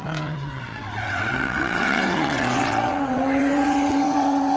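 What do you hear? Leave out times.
Drift cars' engines revving hard, the pitch climbing and dropping again and again as the throttle is worked through the slides, with tyres squealing.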